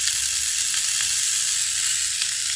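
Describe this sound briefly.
A steady hiss of fine granules pouring from a glass bottle onto paper over a metal pan.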